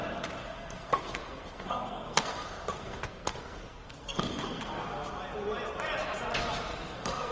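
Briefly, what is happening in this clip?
Badminton rally.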